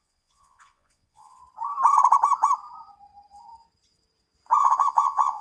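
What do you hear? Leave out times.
Zebra dove (perkutut) cooing.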